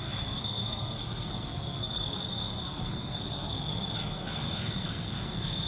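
Insects in the woods calling in a steady, unbroken high-pitched drone, over a faint low rumble of outdoor background.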